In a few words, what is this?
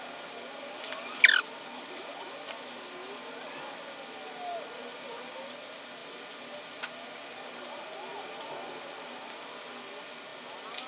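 clicking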